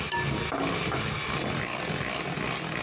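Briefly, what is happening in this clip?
Electric hand mixer beating eggs into creamed butter and sugar in a ceramic bowl, its motor whirring steadily.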